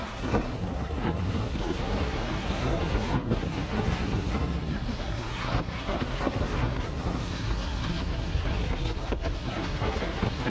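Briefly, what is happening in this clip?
Strong wind buffeting the microphone of a camera on a sailing windsurf rig, mixed with water rushing past the board on choppy water.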